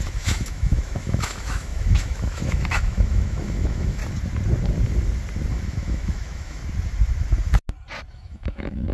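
Wind buffeting the microphone in a low, uneven rumble, with a few faint clicks. It breaks off abruptly about seven and a half seconds in, giving way to a much quieter background with scattered small clicks.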